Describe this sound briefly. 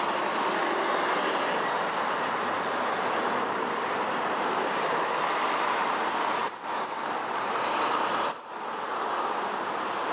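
Boeing 777 jet airliner passing low on landing approach: a steady, loud roar of its engines and rushing air.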